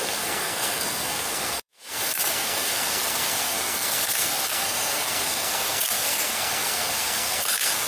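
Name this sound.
tool strikes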